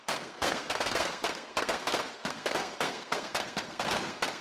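Strings of firecrackers packed into Dussehra effigies going off in a rapid volley: sharp cracks several a second over a continuous crackle, thinning out toward the end.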